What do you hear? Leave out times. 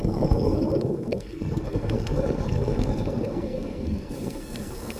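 Underwater sound picked up by the camera.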